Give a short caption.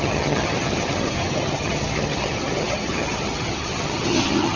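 Christ Genius Vitesse automatic car wash running.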